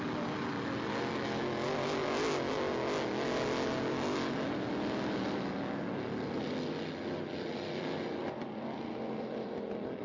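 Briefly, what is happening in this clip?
Several Grand Prix class inboard racing hydroplanes running at racing speed together, their engines overlapping in wavering pitches.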